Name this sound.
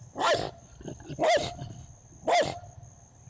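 dog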